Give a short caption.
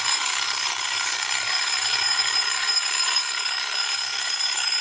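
A wind-up mechanical alarm clock gives a run of irregular sharp clicks, some in pairs with a slight ring.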